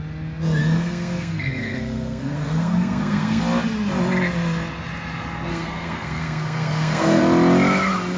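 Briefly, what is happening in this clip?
Slalom car's engine revving hard and dropping off again and again as it is driven through the cones, with tyre squeal.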